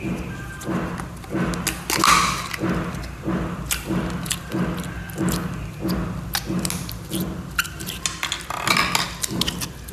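A small plastic slime tub is handled and snapped open with one sharp click about one and a half seconds in. Then come soft squishing and crackling sounds as yellow jelly slime is squeezed and pressed into a bowl of clear bead-filled slime.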